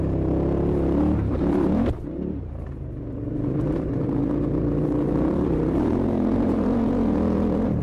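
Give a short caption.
KTM 1190 Adventure R's V-twin engine pulling along a gravel track, heard loud from on the bike.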